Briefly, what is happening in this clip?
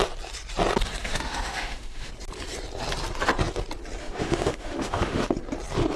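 Freezer frost ice being chewed: a dense run of crisp crunches and crackles that goes on without a break.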